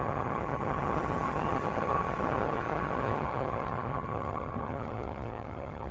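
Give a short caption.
River rapids rushing around a wooden river boat, with wind buffeting the microphone.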